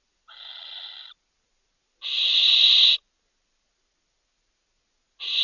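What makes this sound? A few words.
barn owl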